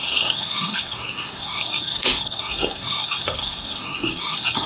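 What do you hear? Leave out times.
Chorus of frogs and insects calling, steady pulsing trills.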